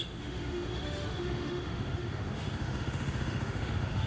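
A vehicle travelling on the road: a steady low rumble of engine and road noise, with brief high-pitched tones at the start and again near the end.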